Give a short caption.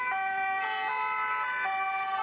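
Several German two-tone emergency sirens (Martinshorn) sounding at once from approaching fire brigade vehicles. Each one alternates between a high and a low note, and they overlap out of step at different pitches.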